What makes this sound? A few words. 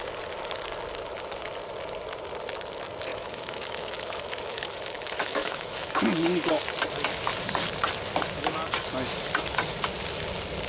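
stir-frying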